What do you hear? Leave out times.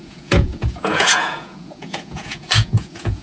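Hard plastic clicks and knocks as an accessory is fitted onto a Moolan cordless stick vacuum.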